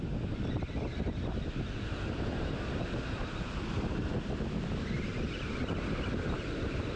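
Wind rumbling on the microphone over the steady wash of breaking surf.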